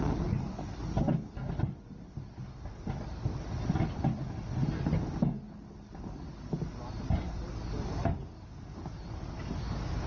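Irregular metallic clanks and knocks of tools and wheel hardware being handled during a monster truck wheel change, over a low steady rumble. The sharpest knocks come about one and a half seconds in, near the middle, and past three-quarters of the way.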